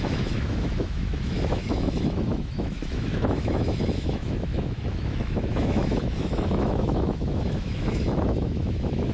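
Strong wind buffeting the microphone, a loud, steady rumble, over small waves washing against shoreline rocks.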